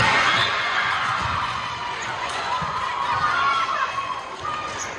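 Spectators shouting and cheering during a volleyball rally in a gym, loudest right at the start and easing off, with thuds of the ball being played.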